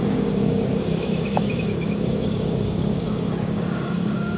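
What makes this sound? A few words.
engine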